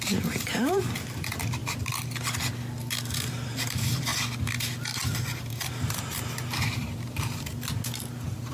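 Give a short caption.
Small scissors snipping through a thin orange craft sheet, a string of short, irregular snips and clicks as a little shape is cut out.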